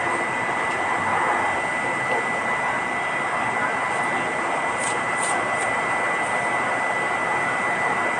224台灣新北市瑞芳區大埔路錢龍新城 - Silence community
place:
Where I live with my wife, people here is nice; the main street 大埔路(Da-pu Rd.) have most stores which provide our living, includes post office and 7-11.
But the site I take this recording, which is my rented house, doesn't have any stores in the community, and very, very quiet, that you can heard it from the recording I take.
recording:
Almost soundless, you can say, for myself, I can heard a weaken bird's call at the mountain side in the background when I taking this recording.
situation:
A carless night, and none is outside, everybody nearby is staying home doing their business, which is TV watching, or net-surfing through the smart phone.
臺灣, September 2022